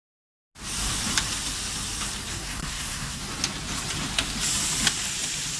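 Automated power-plug assembly machine running: after a brief silence, a steady hiss with a low rumble underneath, broken by four sharp mechanical clicks.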